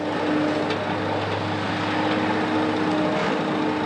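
Excavator's diesel engine running steadily with a constant hum.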